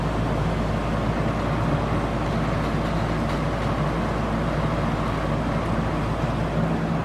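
Crawler piling rig's engine running steadily, a loud, even mechanical drone with a low hum.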